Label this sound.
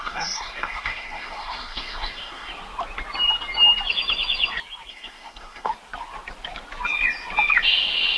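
birdsong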